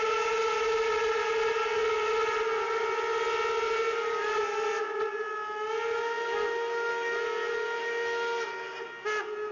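Several steam locomotive whistles blowing together in one long chord. The pitches shift about halfway through, and the sound breaks up and falters near the end.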